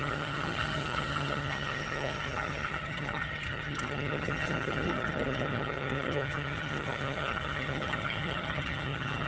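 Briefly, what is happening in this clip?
Scuba diver breathing through a regulator underwater.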